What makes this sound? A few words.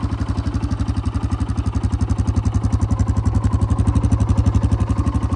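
motorcycle engine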